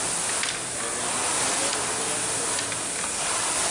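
Air-resistance rowing machine's fan flywheel giving a steady whooshing rush of air as it is rowed, with a few light clicks.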